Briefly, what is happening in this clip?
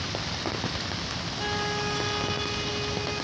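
Steady rain on a wet city street with traffic passing.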